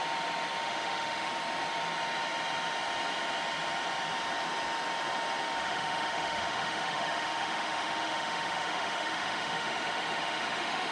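Handheld heat gun blowing steadily, its rushing air carrying a constant whine.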